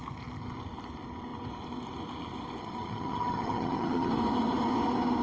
Sound effects > Vehicles
Sounds of a tram in wet, cool, and windy weather. Recorded using a mobile phone microphone, Motorola Moto G73. Recording location: Hervanta, Finland. Recorded for a project assignment in a sound processing course.
drive, vehicle